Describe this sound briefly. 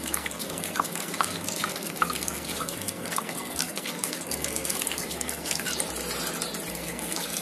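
Water from a small tabletop rock-style waterfall fountain falling steadily down its channel and splashing into the basin, a continuous trickling splash.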